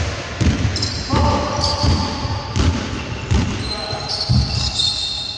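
A basketball being dribbled on a hardwood court, about seven bounces at a steady pace, with high squeaks of shoes on the floor.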